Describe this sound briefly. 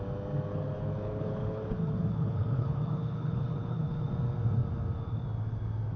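Triumph Street Triple RS three-cylinder engine under way, heard from a helmet camera over steady road and wind noise.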